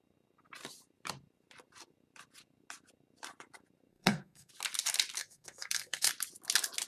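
Trading cards being handled, a series of short crisp clicks and scrapes as they are shuffled and set down, then a louder click. From about five seconds in, a hockey card pack's wrapper crinkles as it is handled and torn open.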